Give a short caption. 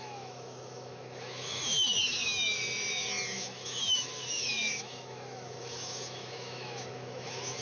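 Electric angle grinder with a sanding disc grinding steel in repeated passes, its motor whine wavering in pitch as the disc is pressed on and eased off, with short pauses between passes.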